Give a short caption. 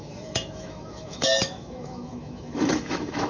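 Metal tools knocking and clinking against metal under a vehicle during an oil change.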